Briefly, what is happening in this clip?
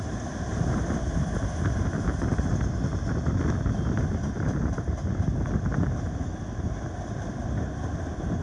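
Double-stack intermodal freight cars rolling past on the rails in a steady rumble.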